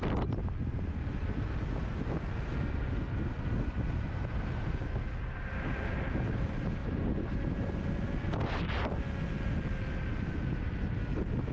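Heavy wind rushing over a GoPro's microphone on an electric scooter riding at speed, with a faint steady whine underneath and a short burst of noise about eight and a half seconds in.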